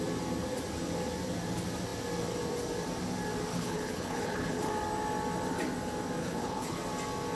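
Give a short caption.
Jumbo-roll toilet tissue paper machine running with a steady hum of several tones and regular sharp clicks.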